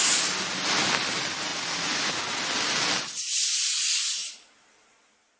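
A loud, even rushing hiss for about three and a half seconds, then a brighter, higher hiss for about a second that fades out.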